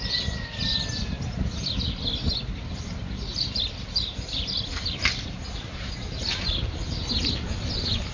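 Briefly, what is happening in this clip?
Small birds chirping in quick repeated bursts over a low steady rumble, with a few sharp crackles from a wood fire burning in an open cinder-block hearth.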